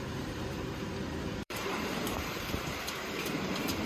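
Steady outdoor street background noise, with a momentary break in the audio about one and a half seconds in.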